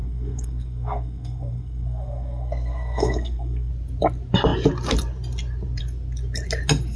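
Someone sipping hot ramen broth from a paper cup: soft slurps and swallows, with small clicks and taps, a few sharp ones about four and a half seconds in, over a steady low hum.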